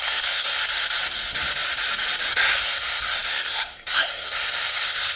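Spirit box (ghost-hunting radio scanner) sweeping through radio channels: a steady rush of radio static, finely chopped by the sweep, with a brief louder burst about two and a half seconds in and a short dropout about a second later.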